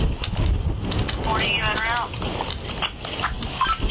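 A person's voice calling out briefly near the middle, over a low rumble and scattered knocks.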